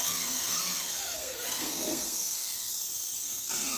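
Corded electric drill boring a screw hole through the side of a metal panel board box. Its motor whine keeps rising and falling in pitch as the bit bites and frees, drops away briefly about three seconds in, then runs up again near the end.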